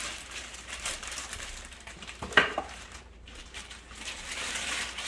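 Clear plastic packaging bag crinkling and rustling as it is pulled off a toy campfire, with one sharper, louder crackle about halfway through.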